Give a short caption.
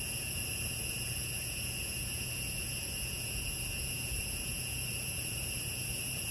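Steady forest insect chorus: several unbroken high-pitched trills sustained at even loudness, over a low steady rumble.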